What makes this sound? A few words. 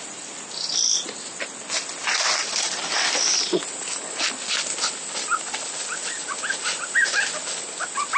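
puppy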